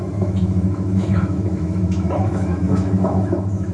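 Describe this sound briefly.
Steady low electrical-sounding hum with several pitched layers, unchanging throughout, with faint scattered rustles and soft knocks on top.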